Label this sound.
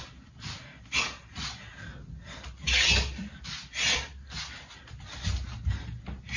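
shadowboxing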